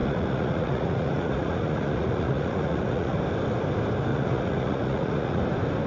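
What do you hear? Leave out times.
Gas torch flame running with a steady, unbroken rush, heating the connectors on copper pipe so they can be sweat-soldered.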